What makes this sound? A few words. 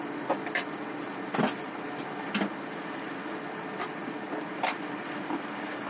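animal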